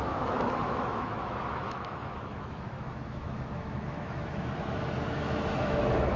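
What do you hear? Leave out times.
Car on the move: steady engine hum and road noise.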